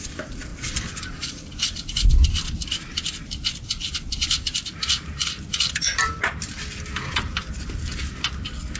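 Light metallic clicks and ticks of a nut and small hardware being handled as the nut is threaded by hand onto a bolt on a newly installed starter, with a dull low thump about two seconds in.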